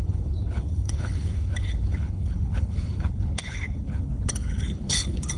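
Forks clinking and scraping on plates, a scattering of small clicks with the sharpest near the end, over a steady low rumble.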